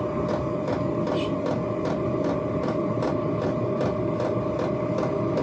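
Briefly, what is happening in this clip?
Chinese diesel air heater running just after ignition: a steady jet-like whoosh from the burner and blower with a thin steady whine.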